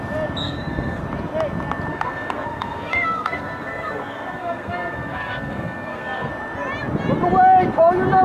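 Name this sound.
crowd voices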